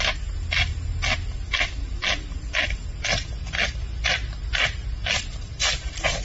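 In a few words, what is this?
clicks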